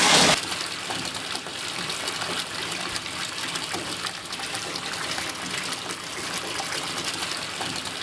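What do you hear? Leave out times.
A bath tap running into a bathtub: a steady rush of water.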